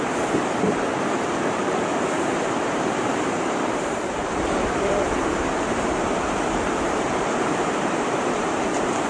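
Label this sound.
river rapids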